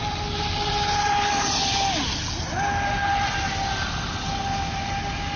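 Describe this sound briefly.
Electric motor of an MFT Vector SR48 radio-controlled speedboat whining at a steady high pitch as it runs at speed.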